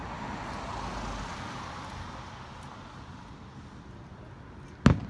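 An aerial firework shell bursts with one sharp, loud bang near the end, and a smaller crack follows just after it. Before that, a dull background rush swells and fades over the first couple of seconds.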